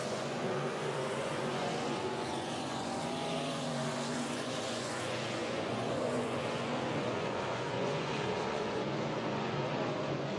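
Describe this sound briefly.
Several dirt-track stock cars racing around the oval, their engines revving up and falling back continuously.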